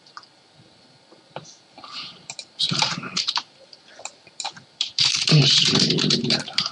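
Typing on a computer keyboard: a few scattered clicks, a short burst about two and a half seconds in, then a fast, dense run of keystrokes over the last two seconds.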